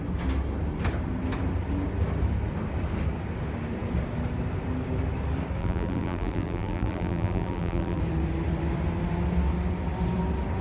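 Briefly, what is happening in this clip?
Interior running noise of the vintage M-24 tram: a steady low rumble of steel wheels on the rails, with occasional sharp clicks.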